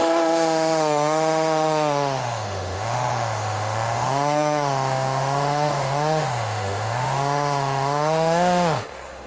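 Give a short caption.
Echo CS-4510 two-stroke chainsaw at full throttle, cutting through a log. Its pitch keeps dipping and recovering as the chain bites into the wood.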